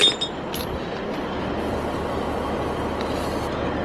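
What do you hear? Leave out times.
Steady wind noise on the microphone over a low engine hum, broken a few times by sharp metallic clanks of load chains and a lever binder being handled.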